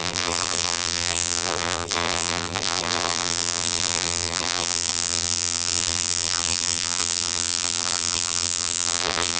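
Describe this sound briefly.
Aerosol spray paint can hissing as it is sprayed onto the steel side of a railcar.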